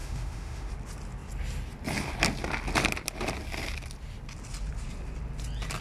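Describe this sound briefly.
Potting soil being handled and pressed down by a hand in a thin plastic glove.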